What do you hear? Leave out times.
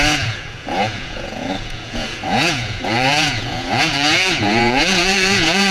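Off-road dirt bike engine ridden hard, revving up and falling back over and over as the throttle is worked and gears change, with frequent knocks and clatter from the bike over rough ground.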